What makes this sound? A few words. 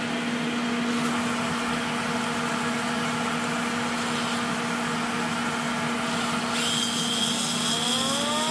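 siren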